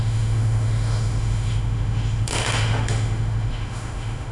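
A steady low hum, fading a little past the middle, with one sharp click about halfway through and a couple of faint ticks after it.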